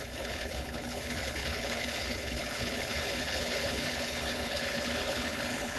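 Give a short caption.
Cheap electric corn grinder running steadily under load, grinding dried corn kernels into meal as they are fed into its hopper.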